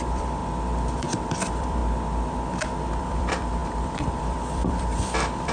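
Hockey trading cards being handled and sorted by hand: faint, scattered clicks and taps of card edges, about half a dozen, over a low steady hum.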